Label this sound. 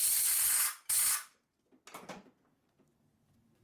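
air blow gun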